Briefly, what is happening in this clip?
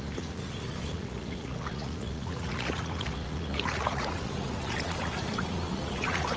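Floodwater sloshing and splashing at irregular intervals, over a steady low rumble.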